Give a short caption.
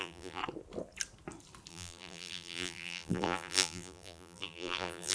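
Close-miked eating of saucy spicy fire noodles: wet chewing and mouth smacks, with many short sharp clicks scattered irregularly throughout.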